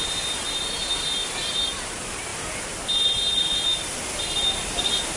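A steady rush of turbulent floodwater churning past concrete bridge piers, mixed with wind. Over it a high, steady tone sounds three times, each for about half a second to two seconds.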